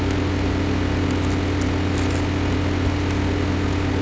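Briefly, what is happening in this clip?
Steady low hum with a faint hiss and a few faint ticks: background noise with no distinct event.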